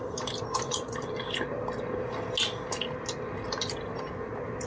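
Close-up chewing of a mouthful of grilled peri-peri chicken: soft, wet mouth clicks and smacks at irregular intervals, the sharpest about two and a half seconds in.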